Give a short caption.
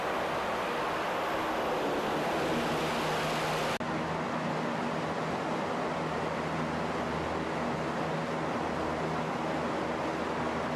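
U.S. Navy LCAC hovercraft running at speed: its gas turbines, lift fans and shrouded propellers make a loud, steady rushing noise with spray, over a steady low hum of engine tones.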